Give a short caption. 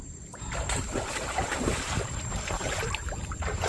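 A person wading through shallow water, with a splash and slosh at each stride.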